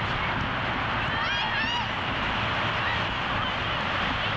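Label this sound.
wind and voices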